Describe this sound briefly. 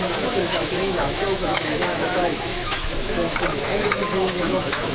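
Food sizzling on a hot teppanyaki steel griddle, steady throughout, with scattered light clicks and taps.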